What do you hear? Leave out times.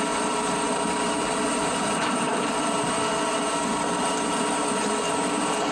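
Tow truck winch and hydraulics running with a steady mechanical whine while the chain drags a wrecked car toward the tilted bed.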